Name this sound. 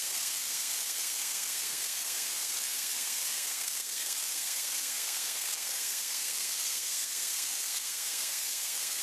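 hail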